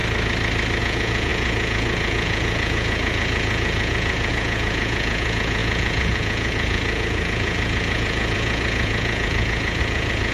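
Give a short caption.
Engine running steadily at a constant speed, powering the hydraulics of a Palfinger PC2300 crane as its boom is moved, with a steady high whine over the engine note.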